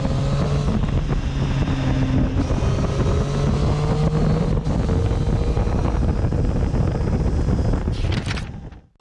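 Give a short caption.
Triumph Street Triple's three-cylinder engine running under way, its pitch rising and falling with the throttle, with wind noise on the microphone.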